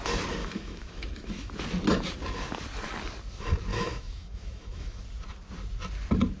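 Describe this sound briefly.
Cats eating dry food from a metal bowl and moving about on wooden boards: scattered, irregular clicks, knocks and light scraping.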